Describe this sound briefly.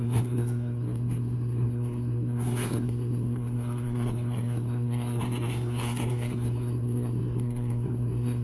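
Scattered rustling and scraping as a cloth snake bag and paper towels are handled.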